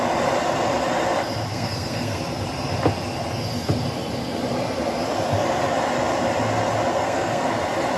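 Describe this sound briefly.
A few clicks and knocks.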